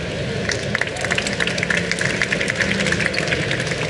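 Light audience applause: a patter of many hand claps that starts about half a second in and thins out near the end.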